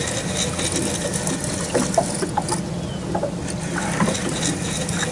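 Small waves lapping against the hull of an anchored boat, with scattered light ticks and knocks.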